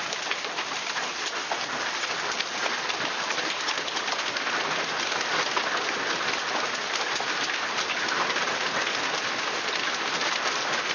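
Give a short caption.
Hail and heavy rain pelting a wooden porch deck and the yard around it: a steady, dense patter of many small impacts.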